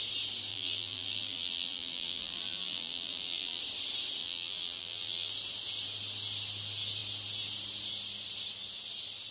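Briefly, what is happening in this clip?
Steady, dense high-pitched chirring of insects, cricket-like, with a fast even pulse, over a low steady hum.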